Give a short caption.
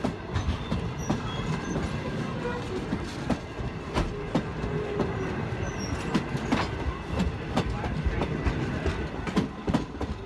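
Passenger train coaches rolling past at close range: a steady rumble of the wheels with frequent sharp clicks and clacks as they pass over the track.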